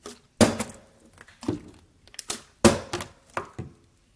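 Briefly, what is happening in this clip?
Part-filled plastic water bottles being flipped and landing on a granite countertop: a series of hollow thuds and clatters.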